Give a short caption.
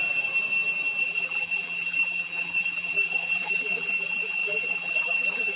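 A steady, high-pitched insect drone holding two even pitches, one above the other, without a break.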